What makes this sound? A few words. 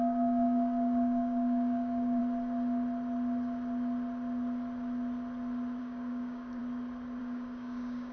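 singing bowl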